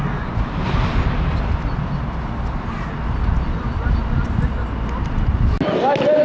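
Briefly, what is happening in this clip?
Steady low rumble of wind on the microphone, with faint, indistinct voices from a team huddle on a football pitch.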